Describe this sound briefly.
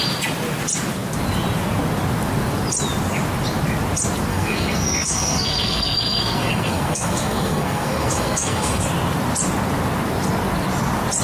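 Bird calls.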